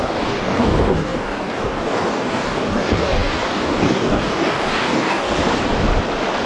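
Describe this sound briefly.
River rapids rushing steadily around a kayak, with occasional low thumps of wind buffeting the microphone.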